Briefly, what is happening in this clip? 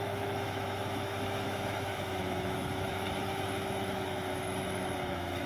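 Caterpillar D6R XL bulldozer's diesel engine working under load with a steady whine, as it pushes brush and debris.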